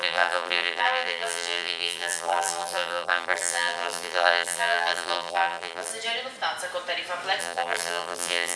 Terminal, Viale Galileo Galilei, Venezia VE, Italia - Venice Marco Polo
Venice Marco Polo Airport: flight announcement for Frankfurt.